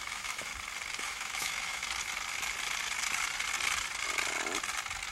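Steady hiss with a thin high whine, under scattered light clicks and rattles from the small wheels and frame of a child's gait trainer walker rolling across the floor.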